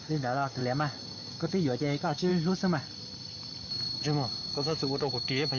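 A steady, high-pitched insect drone that holds one tone throughout, with men's voices talking over it.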